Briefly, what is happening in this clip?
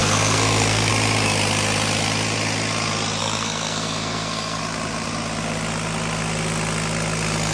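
Mahindra 275 DI XP Plus tractor's three-cylinder diesel engine running steadily as the tractor drives through mud and tall grass. Its pitch shifts a few times.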